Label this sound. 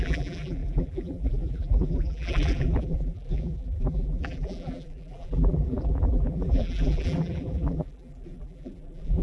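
wind noise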